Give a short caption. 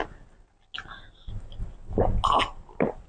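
Close-up eating sounds.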